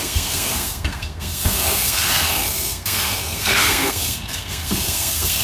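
Broom bristles sweeping a hard floor, scraping in a series of repeated strokes.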